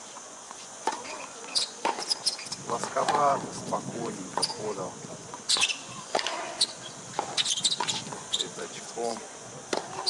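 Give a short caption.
Tennis balls struck by racquets and bouncing on a hard court: a series of sharp pops at irregular intervals, with voices in the background.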